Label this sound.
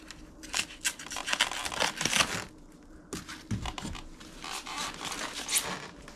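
packaging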